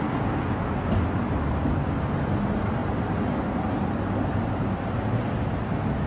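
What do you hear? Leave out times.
Steady street traffic noise with vehicle engines running and a low hum, plus a few faint clicks.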